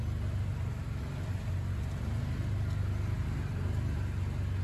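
Side-by-side UTV engine droning steadily at a low cruising speed, heard from on board while driving a rough dirt trail.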